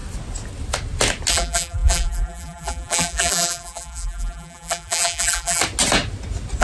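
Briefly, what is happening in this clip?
A deck of oracle cards being shuffled and handled, cards flicking and tapping in scattered soft clicks.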